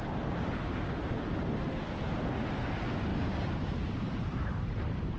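Small Atlantic surf breaking and washing over sand at the water's edge, a steady wash of noise, with wind rumbling on the microphone.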